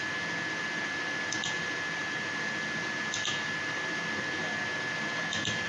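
Computer mouse clicks against near silence: three quick double ticks, about two seconds apart, over faint hiss and a thin steady whine.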